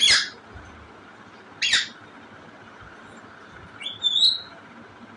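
African grey parrot calling: two short, harsh screeches about a second and a half apart, then a short whistle that rises in pitch near the end.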